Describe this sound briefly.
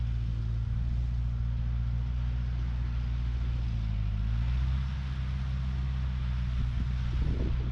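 Ford 8N tractor's four-cylinder engine running steadily under load while pulling a Ferguson cultivator through the soil.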